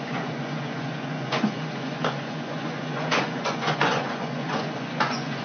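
Knife working against a plastic cutting board while a fish fillet is skinned: a handful of short sharp clicks and taps scattered over a steady low background hum.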